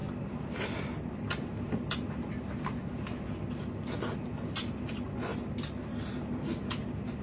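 Eating by hand: fingers scraping and scooping rice off a ceramic plate, with chewing. It comes as irregular small clicks and smacks.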